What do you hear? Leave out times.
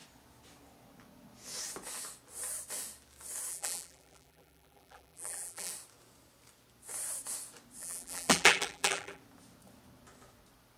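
Baby gnawing and sucking on a piece of toast: a series of short, hissy mouth and breath noises.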